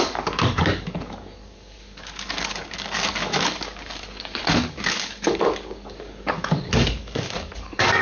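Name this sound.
frying pan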